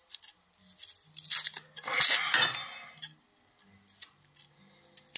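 Dry, papery onion skin crinkling and tearing as it is peeled off with a small kitchen knife, with light clicks of the blade. There is a louder crackly tear about two seconds in and a shorter one near the end.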